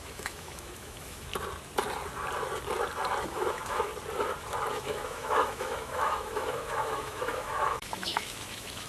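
A pot of taro chunks at a rolling boil, bubbling and popping while a spoon stirs through it. The bubbling grows louder about one and a half seconds in and drops back about seven and a half seconds in.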